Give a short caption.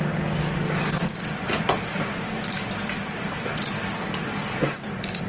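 Light metallic clicks and clinks in short clusters from a ratchet with a torque-angle gauge being set on and turned on cylinder head bolts, during the 90-degree angle-tightening step, over a faint steady low hum.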